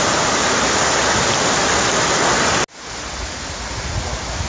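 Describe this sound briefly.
River rapids, white water rushing steadily over rocks.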